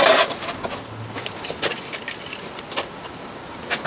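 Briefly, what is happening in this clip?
Scattered light clicks and taps of hand tools, a steel rule, a marker and a tape measure, being handled and set down on a workbench.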